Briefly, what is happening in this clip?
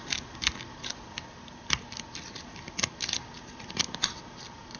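Lock pick and tension wrench working the pins of a five-pin, Yale-keyway rim cylinder: irregular small metallic clicks and scrapes as the pick lifts pins in the keyway.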